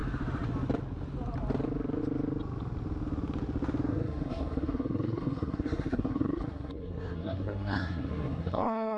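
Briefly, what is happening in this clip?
The single-cylinder four-stroke engine of a 2016 Suzuki DRZ400SM motorcycle runs steadily under light throttle at low speed.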